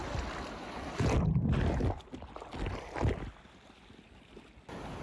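Sea waves breaking on the beach: a loud rush of water about a second in and a shorter surge about two seconds later, with wind on the microphone.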